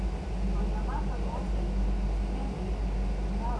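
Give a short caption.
Steady low rumble of the Kintetsu 'Blue Symphony' electric train running along the line, heard inside the passenger cabin.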